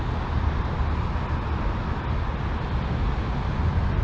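Wind buffeting the microphone: a steady, gusting low rumble over a broad hiss.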